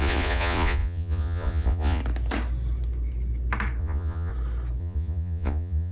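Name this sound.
bottle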